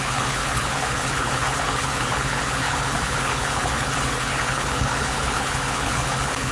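Soy-based sauce with sliced onions bubbling and sizzling at a rapid simmer in a nonstick frying pan, a steady crackling hiss. A few light clicks of a utensil against the pan as it is stirred, about halfway through, with a low steady hum underneath.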